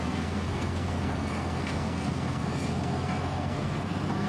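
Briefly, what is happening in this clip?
Interior sound of a 2002 Blue Bird CS transit bus under way: its Cummins ISC inline-six diesel drones low under steady road rumble.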